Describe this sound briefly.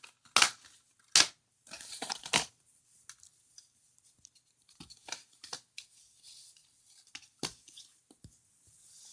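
Plastic DVD cases being handled: picked up, slid against one another and set down, giving a string of irregular clicks, scrapes and rustles.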